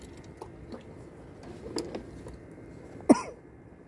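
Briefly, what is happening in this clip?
Fishing boat's engine running steadily.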